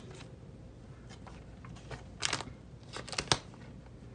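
Baseball trading cards being handled, heard as a few short rustles and clicks against a quiet room. The loudest come about two and a half seconds in and as a quick cluster around three and a half seconds.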